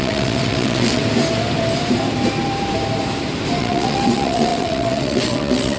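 Executive passenger coaches of the KA Sembrani Tambahan rolling along the platform as the train arrives, a steady rumble of wheels on rails. A thin squeal rides on top, stepping up and down in pitch.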